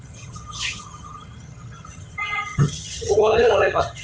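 Background voices of family members talking, heard near the end after a quiet stretch, with a short call and a knock just before.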